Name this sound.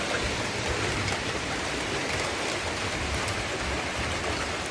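rain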